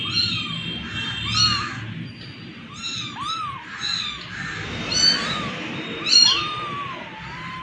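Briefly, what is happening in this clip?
A very young kitten mewing over and over.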